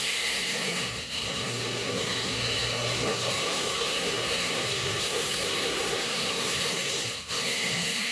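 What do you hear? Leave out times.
Countertop blender running on its lowest speed, pureeing tomato, garlic and water for gazpacho.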